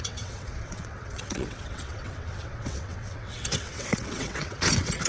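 Handling noise from a nylon bag being rummaged through, with soft rustling and a few light clicks, and a louder rustle about four and a half seconds in.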